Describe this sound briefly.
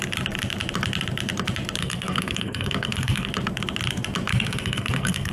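Continuous typing on an Obliterated75 SE mechanical keyboard with lubed Alpaca linear switches, an FR4 plate and GMK Hyperfuse ABS keycaps: a steady, dense stream of key clicks and bottom-outs.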